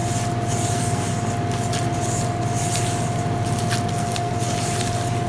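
Thick cake batter being hand-stirred with a wooden-handled utensil in a stainless steel bowl: faint, rhythmic swishing about twice a second, with a few light clicks about three and a half seconds in. A steady electrical hum runs underneath.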